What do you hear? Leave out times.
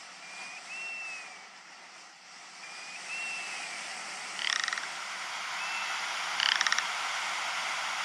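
Ptarmigan giving short calls over a steady hiss.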